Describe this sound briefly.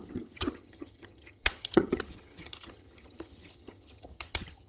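Close-miked eating of red king crab: chewing and biting the crab meat.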